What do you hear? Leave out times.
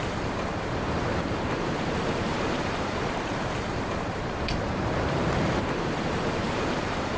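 Steady rushing wash of ocean surf.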